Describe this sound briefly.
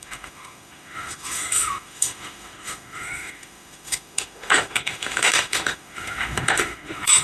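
Hard plastic clicks, knocks and rattles as the plastic body and chassis parts of a toy stunt RC car are handled and pressed together.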